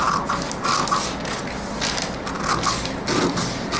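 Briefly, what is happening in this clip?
Scissors snipping through brown pattern paper in runs of short cuts, cutting a bodice pattern apart along its slash lines, with the paper crinkling and rustling as it is cut and moved.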